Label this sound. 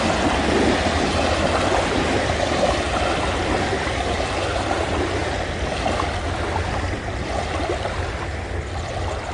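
waves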